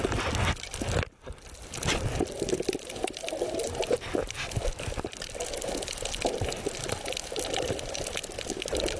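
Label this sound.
water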